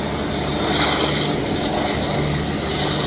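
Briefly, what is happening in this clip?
Class 52 'Western' diesel-hydraulic locomotive D1015 and its twin Maybach V12 diesels running steadily under way, a constant engine drone heard through an open train window. Wind rush and occasional wheel-on-rail clicks are mixed in.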